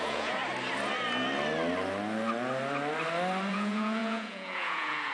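Small hatchback rally car's engine revving hard as it accelerates away, its note rising in pitch through the run, then dropping away suddenly about four seconds in.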